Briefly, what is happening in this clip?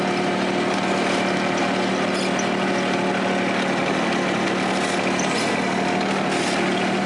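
An engine running steadily.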